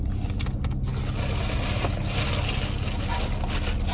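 Plastic garbage bag being handled, crinkling and rustling, over a low steady hum.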